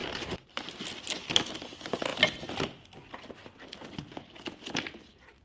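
Rustling, crinkling and light knocks of cardboard packaging as an LED driver and its cables are handled and lifted out of a box. The handling noises thin out toward the end.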